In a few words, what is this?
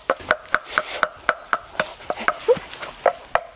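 knocking on wood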